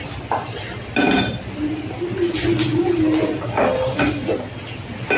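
Tableware clinking sharply twice, about a second in and again near the end, with quieter handling and eating noises between.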